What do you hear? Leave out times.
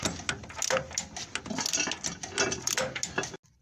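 Irregular metal clicks and taps of the timing bolt being worked in its timing hole in a Caterpillar 3512B engine's flywheel housing.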